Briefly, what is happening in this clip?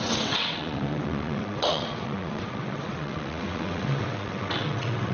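Metal spoon clinking and scraping against a wok while noodles are slurped and eaten, in short irregular bursts.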